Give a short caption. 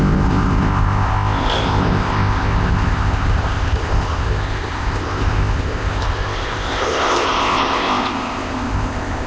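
Low wind rumble on the microphone of a camera mounted on a moving bicycle, with road noise.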